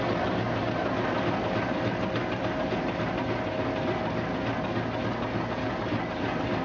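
Cassava brush washing and peeling machine running: a steady motor and roller hum with a constant rush of water spray, and many small knocks as the cassava roots tumble against the rotating brush rollers.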